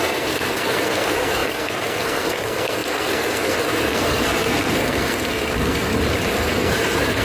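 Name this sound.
rain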